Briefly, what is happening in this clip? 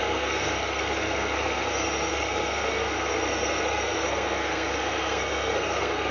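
Small belt-driven wood lathe running steadily, a hand chisel held against the spinning disc on its spindle and later cutting the wooden workpiece.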